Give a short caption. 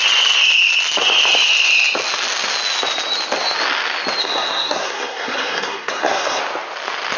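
New Year's Eve fireworks going off all around: many firecrackers and shells banging and crackling in quick succession.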